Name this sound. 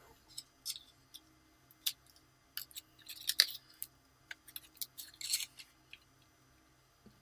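slime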